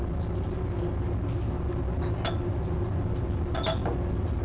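Steady low rumble of a laboratory fume hood's exhaust airflow, with two sharp glass clinks, one about two and a half seconds in and one near four seconds, as a glass flask knocks against a glass beaker while being emptied.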